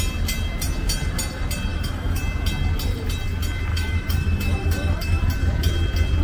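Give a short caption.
Train passing.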